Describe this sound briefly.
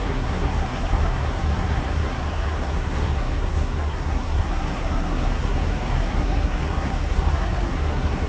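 Steady low rumble of road traffic and idling truck engines, with a faint steady whine over it.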